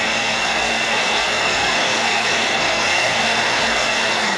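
400-watt electric blower running at full speed, a steady rush of air with a high whine. Near the end it is switched off and the whine falls in pitch as it spins down.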